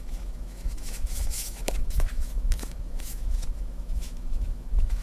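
Paper and sticker sheets being handled at a desk: irregular rustling and crinkling with scattered small clicks and taps.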